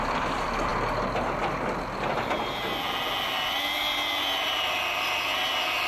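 Angle grinder cutting tread grooves into a rubber tyre, starting about two and a half seconds in, its whine wavering in pitch as the disc bites into the rubber. Before it comes an even rumbling noise.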